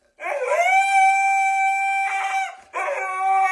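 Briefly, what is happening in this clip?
A husky-type dog howling.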